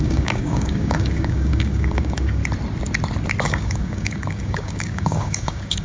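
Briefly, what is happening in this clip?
A drowsy Pekingese chewing a biscuit: irregular crisp crunches and clicks, spaced unevenly throughout.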